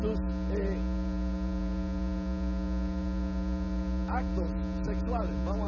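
Steady electrical mains hum with a stack of evenly spaced overtones, under faint speech near the start and again in the last two seconds.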